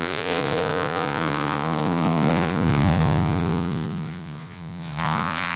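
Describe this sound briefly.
Off-road race buggy's engine revving hard. The pitch climbs, holds.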